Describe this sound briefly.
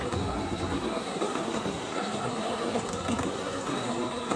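Ride-on miniature train running along an elevated trestle track: steel wheels rumbling and clicking over the rail joints, with a whine from the Plum Cove electric locomotive that rises slowly in pitch.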